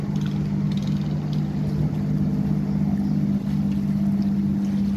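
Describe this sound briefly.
Engine drone of a large express passenger launch running at speed past the camera, over the rush of its wash and wind.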